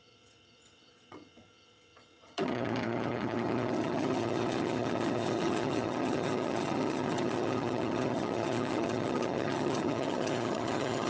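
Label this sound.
band saw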